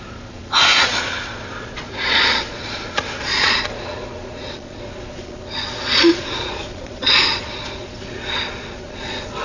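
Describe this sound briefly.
A person crying.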